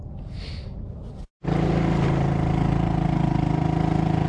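Small boat motor running at a steady speed as the kayak moves across choppy water. It starts abruptly about a second in and holds one even pitch.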